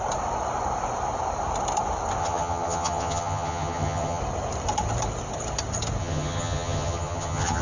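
Ignition keys jingling in scattered light clicks over a faint steady hum in the truck cab.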